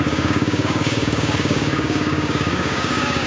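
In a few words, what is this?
ATV engine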